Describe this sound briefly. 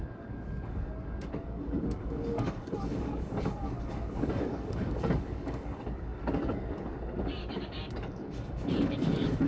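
Running noise of a JR East local train heard from inside the front car.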